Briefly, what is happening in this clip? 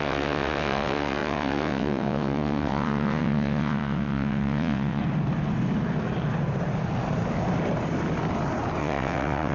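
Military aircraft engines running loud and steady without a break.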